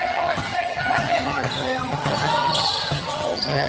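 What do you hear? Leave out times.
A basketball game in a gym: a basketball bouncing on the hardwood court while crowd and players talk and shout, all echoing in the large hall.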